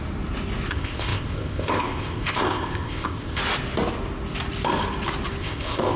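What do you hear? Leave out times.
Tennis ball being hit back and forth in a rally.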